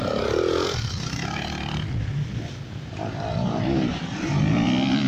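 Enduro motorcycle engines revving, the pitch climbing and dropping with the throttle, with two rising revs about three and a half and four and a half seconds in.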